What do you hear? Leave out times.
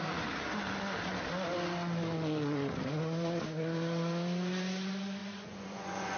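Rally car engines revving hard as the cars pass at stage speed.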